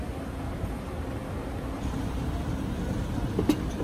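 Steady low rumbling background noise, with a single sharp knock near the end.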